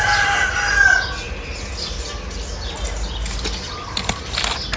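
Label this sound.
rooster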